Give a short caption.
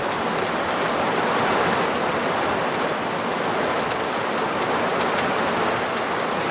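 Steady rain falling on a tin roof, with runoff water streaming off the roof's edge.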